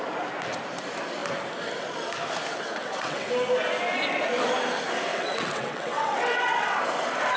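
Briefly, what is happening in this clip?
A basketball game in a gym: the ball bouncing repeatedly on the hardwood court amid scattered sharp knocks, with players and spectators calling out in the echoing hall.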